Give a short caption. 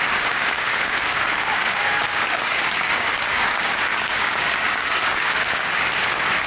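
Large stadium crowd applauding steadily, with faint scattered cheers.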